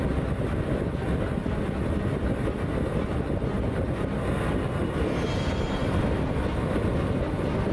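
Honda CBR 125R's single-cylinder four-stroke engine running steadily at highway speed, largely buried under a heavy, low rush of wind over the bike-mounted microphone.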